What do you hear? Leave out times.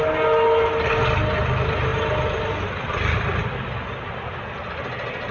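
Massey Ferguson tractor engine running steadily under load while the hydraulic tipper raises a trolley loaded with straw.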